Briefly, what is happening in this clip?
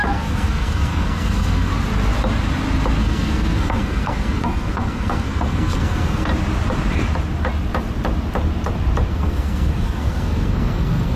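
A cleaver chopping braised pork on a thick round wooden chopping block: runs of quick, sharp knocks with short pauses between them, over a steady low background rumble.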